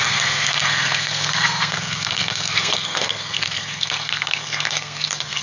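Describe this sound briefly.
Kittens crunching dry cat kibble: many quick, irregular crisp clicks of chewing over a low steady hum.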